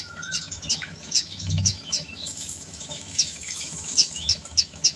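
Ballpoint pen scratching on lined paper in short, irregular strokes as a word is written by hand, with faint bird chirps in the background.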